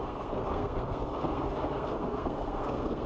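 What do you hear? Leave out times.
Steady rush of wind on a helmet or bike-mounted camera's microphone, mixed with the rumble of a fat bike's tyres rolling along the trail, with a few faint clicks.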